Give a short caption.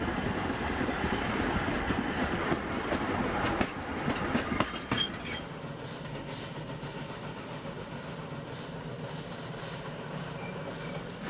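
Class GEA Garratt steam locomotive hauling a goods train upgrade.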